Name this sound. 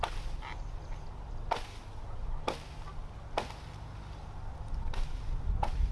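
chopping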